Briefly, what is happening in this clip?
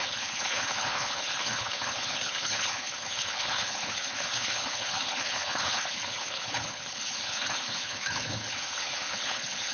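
Sweet potato leaves stir-frying in hot oil in a stainless steel wok: a steady sizzling hiss, with now and then the scrape and clack of a metal spatula as the leaves are turned.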